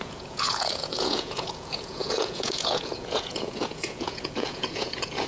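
Close-up biting into crispy fried chicken and chewing it: crackly crunches of the fried coating, loudest and sharpest about halfway through, then softer chewing crunches.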